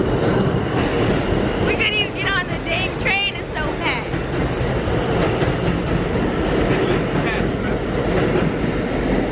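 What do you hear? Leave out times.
New York City subway train running through a station.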